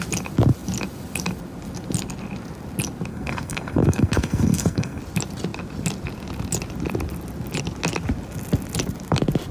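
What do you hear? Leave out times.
Water in a glass beaker heated from below by a Peltier module, faintly crackling and ticking at irregular intervals as steam bubbles form and collapse at the hot bottom on the way to boiling, with a few duller pops.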